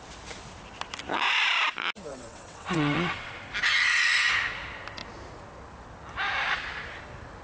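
Scarlet macaws squawking: three loud, harsh calls about a second and a half, four and six and a half seconds in, with a shorter, lower call between the first two.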